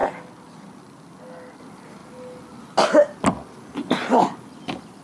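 A person coughing and spluttering in short bursts, about three and four and a half seconds in, with a sharp click between them.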